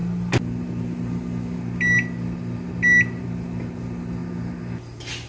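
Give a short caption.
Microwave oven with a steady low hum.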